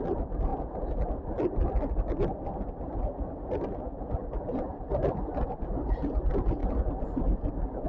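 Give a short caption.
Osaka Metro Midosuji Line train running at speed on elevated track, heard from inside the car: a steady rumble with irregular clicks and knocks from the wheels on the rails.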